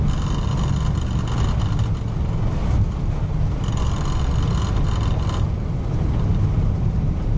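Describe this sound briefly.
Airbus A320 slowing on its landing rollout, heard from the cockpit: a loud, deep, steady rumble of the wheels on the runway and the engines in reverse thrust.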